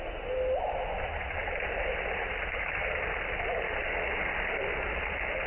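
Night forest ambience: an owl giving short hoots that rise in pitch, two clear ones near the start and fainter ones after, over a steady background hiss, with one sharp click about one and a half seconds in.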